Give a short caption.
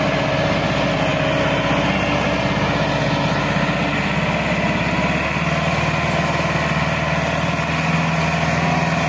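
Massey Ferguson 385 tractor's four-cylinder diesel engine running steadily and loud under heavy load, straining to pull an overloaded sugarcane trolley through loose sand.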